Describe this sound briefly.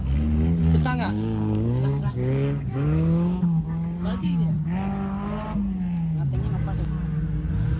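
Off-road racing vehicle's engine revving hard on a dirt track.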